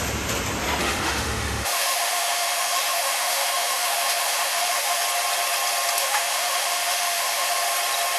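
Steady rushing kitchen noise from a lit gas burner and kitchen ventilation, with a faint even hum in it. About one and a half seconds in, the deep rumble underneath drops out abruptly.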